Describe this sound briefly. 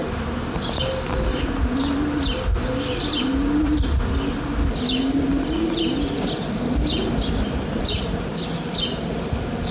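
Bees buzzing among pear blossom.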